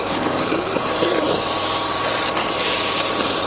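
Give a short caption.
580 Super Sucker gutter vacuum running steadily, its motor holding a constant pitch, with the rush of air through the suction tube swelling and fading as leaves are drawn up out of the gutter.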